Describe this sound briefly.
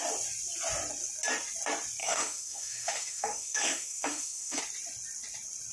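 Spatula scraping and knocking against a kadhai as gram flour is stirred and roasted into the masala.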